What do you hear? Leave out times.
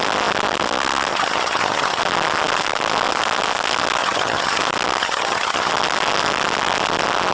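Engine of an off-road vehicle lapping a dirt track, revving up and down over and over as it accelerates and backs off, heard close from an onboard camera. A constant loud crackling noise from wind and vibration on the microphone runs over it.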